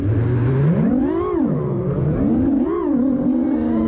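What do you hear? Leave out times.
FPV freestyle quadcopter's four brushless motors (2207.5, 1800 kV) spinning 5-inch tri-blade props, whining with a pitch that swoops up and down constantly as the throttle is punched and cut.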